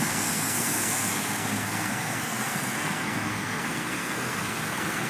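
Steady background noise: an even hiss with a constant low hum underneath, slightly brighter in the treble for a second or so near the start.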